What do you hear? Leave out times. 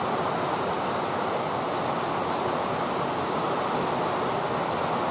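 Heavy monsoon rain pouring steadily onto trees and foliage, a dense, even hiss with no let-up.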